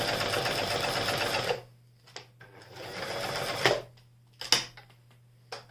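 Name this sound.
sewing machine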